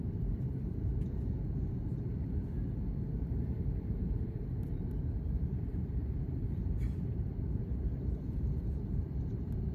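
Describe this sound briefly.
Steady low rumble of jet engines and rushing air heard inside the cabin of a Boeing 737 airliner descending on approach to land, with a faint high whine running through it.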